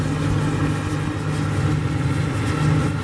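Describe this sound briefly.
Diesel engines of hydraulic crawler excavators running steadily while they tear down a concrete building frame, with scattered cracks, knocks and clatter of breaking concrete and falling debris.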